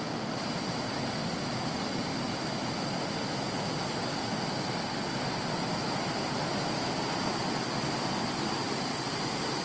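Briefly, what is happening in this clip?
Water spilling over a concrete river weir: a steady rushing.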